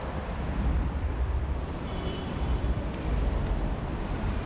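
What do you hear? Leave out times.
City street traffic: cars passing with a steady low rumble that swells and eases.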